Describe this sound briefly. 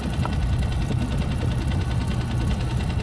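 Boat's outboard motor running steadily under a low, uneven rumble.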